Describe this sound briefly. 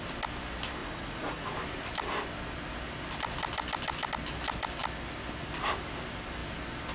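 Computer mouse clicking.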